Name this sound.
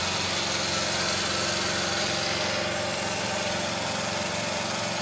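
generator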